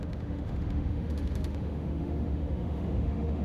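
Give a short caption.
Kubota SVL95 compact track loader's diesel engine running steadily at working speed while loading a dump truck, with a few short knocks through it.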